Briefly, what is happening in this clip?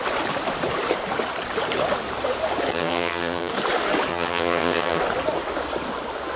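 Shallow river current running over a cobble bed close to the microphone, a steady rush of water.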